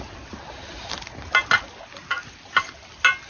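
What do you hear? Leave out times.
Light metallic clinks of metal camp dishware.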